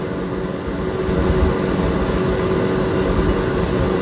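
Steady low rumble of background noise with faint steady tones above it.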